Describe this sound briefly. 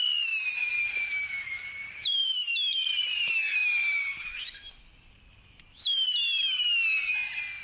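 Funke Silberheuler air-howler fireworks going off one after another.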